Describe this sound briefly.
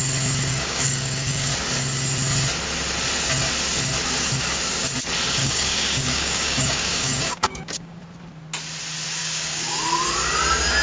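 Tormach PCNC 1100 CNC mill.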